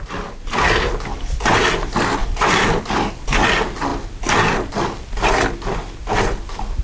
Milking the goat by hand in village